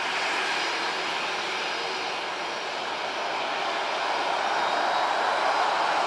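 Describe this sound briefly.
Boeing 737-800's CFM56 jet engines running as the airliner rolls along the runway: a steady rushing jet noise.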